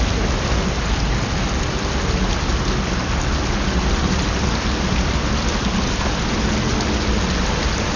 Gdańsk, Polska - IKM picnic 3
Dźwięki nagrano podczas pikniku zrealizowanego przez Instytut Kultury Miejskiej.
Nagrania dokonano z wykorzystaniem mikrofonów kontaktowych.
Poland, 11 August 2018, 14:13